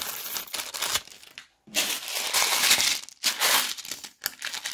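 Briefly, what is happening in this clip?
Plastic bags crinkling and rustling in hand as bead and rhinestone add-ins are shaken out of them, in long spells of crackling broken by a few short pauses.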